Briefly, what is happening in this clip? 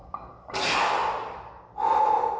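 A weightlifter breathing hard between squat reps under a heavy barbell.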